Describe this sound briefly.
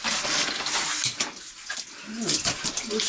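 Scuffing, scraping and clinking as a person moves through mud with caving gear, with short grunts and breaths of effort.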